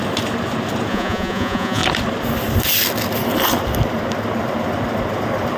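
Steel spoon clicking and scraping against a glass bowl while mixing chicken pieces into yogurt and milk: a few short, sharp clicks over a steady background hiss.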